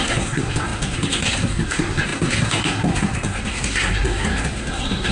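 Quick, irregular light taps of two fingertips patting a ball of anarsa rice-flour dough flat on a sheet of paper.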